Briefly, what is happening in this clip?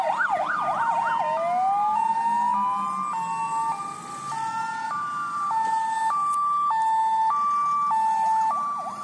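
Several fire engine sirens on an emergency run, growing louder as the trucks approach. A two-tone hi-lo siren alternates throughout, with slow rising-and-falling wails and bursts of fast yelping sweeps layered over it.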